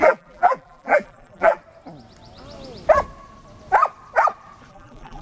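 Dog barking in play: seven short, sharp barks, four in quick succession, a pause of about a second, then three more.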